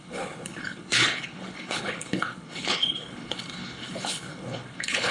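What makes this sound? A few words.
hand slaps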